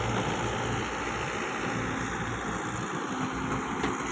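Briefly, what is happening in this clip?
Diesel engines of a tractor and a wheeled excavator running steadily.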